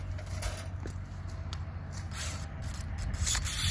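Pruning shears snipping grapevine wood: a few short, sharp cuts, the loudest near the end. Under them runs a steady low rumble.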